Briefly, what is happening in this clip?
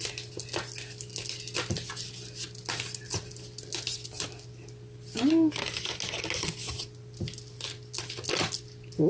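Oracle cards being shuffled and handled: a string of irregular light clicks and card snaps.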